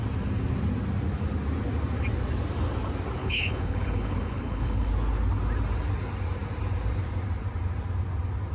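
Street traffic noise: a steady low rumble that swells about halfway through, as a vehicle passes.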